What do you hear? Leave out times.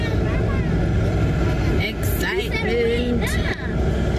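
Car cabin road and engine rumble from driving, a steady low noise, with voices talking over it now and then.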